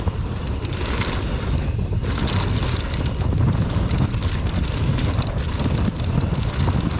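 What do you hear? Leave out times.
Downhill mountain bike ride heard from a camera on the rider: wind buffets the microphone over the tyres rolling on a dirt trail, with quick clatters as the bike goes over bumps.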